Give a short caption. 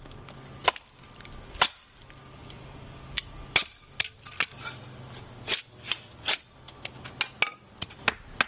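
A hatchet splitting oak flooring strips on a chopping stump.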